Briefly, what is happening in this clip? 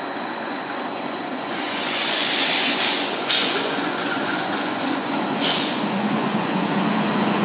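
Diesel freight locomotives approaching and passing underneath, their engine and rail noise growing steadily louder.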